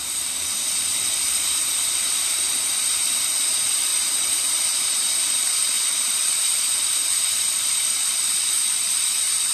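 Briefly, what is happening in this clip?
Loud steady hiss of steam blowing out from low beneath CNJ 113, a 1923 ALCO 0-6-0 steam locomotive standing under steam.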